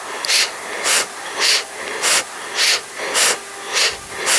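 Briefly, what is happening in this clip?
A woman's strong, quick breathing in a fast, even rhythm: she inhales on each twist to the left and exhales on each twist to the right, in a seated Kundalini spinal twist.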